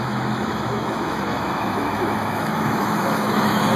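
Steady outdoor hum of car traffic moving through a parking lot, with a low engine drone beneath it.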